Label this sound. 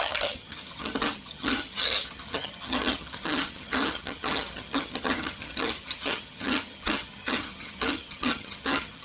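ice chewing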